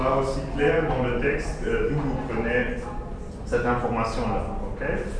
Quartier des Bruyères, Ottignies-Louvain-la-Neuve, Belgique - A course of legal matters
In the faculty of law, a course of legal matters.